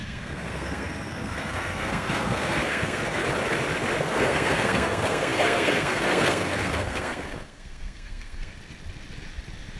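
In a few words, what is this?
mountain bike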